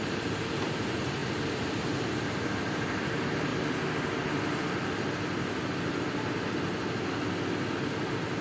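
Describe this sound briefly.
Steady drone of heavy machinery running, level and unchanging, with a low constant hum in it.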